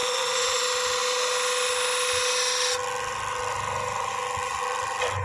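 Bench grinder with a felt polishing wheel running with a steady hum and high hiss. The hiss cuts off abruptly about two and a half seconds in, and the machine runs on more quietly.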